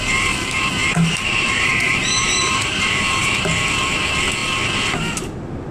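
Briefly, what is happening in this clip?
Small electric motor of a prototype banknote counting machine running with a steady whine as its rubber feed rollers pull banknotes through, with scattered sharp ticks.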